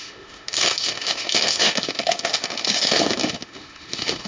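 A foil trading-card pack being torn open and its wrapper crinkled by hand: a run of crackling rustles lasting about three seconds, with a few more near the end.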